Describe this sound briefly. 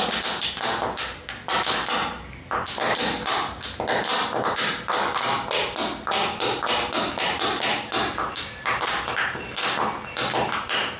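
Crinkly foil wrapper being torn and peeled off a plastic toy surprise egg.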